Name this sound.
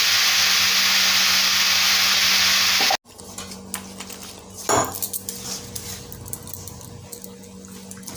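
frying food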